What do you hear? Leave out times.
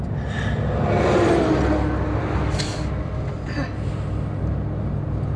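Steady low engine and road rumble of an open convertible cruising on a highway.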